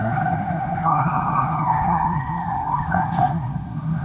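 Animal howling: long held, wavering tones that slide up about a second in and back down near two seconds, breaking into shorter warbles near the end.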